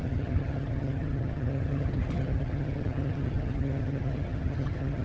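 A cruise ship under way makes a steady low rumble, with a faint, even hum from its engines over it.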